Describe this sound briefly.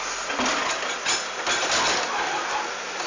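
Backhoe loader's diesel engine running under load, with irregular knocks and scrapes from the bucket working piled dirt.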